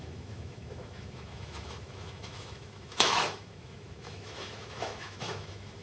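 A roll of paper towel is unrolled and pressed flat over perforated release film on a wing mould, making soft paper rustling. About halfway through comes one short, loud rustling crinkle, followed by a few softer rustles.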